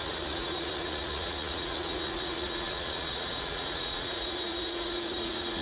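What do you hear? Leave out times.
Eufy X8 Pro robot vacuum running its roller-brush self-cleaning cycle on its dock: a steady motor and fan whir.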